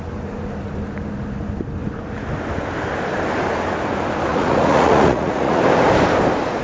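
Small waves breaking and washing up a sandy beach in a steady rush of surf. It swells over several seconds, is loudest past the middle, then drops off sharply near the end.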